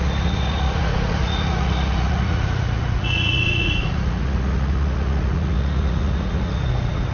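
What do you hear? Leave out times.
Steady low rumble of wind and engine noise from a TVS Ntorq 125 scooter riding in city traffic.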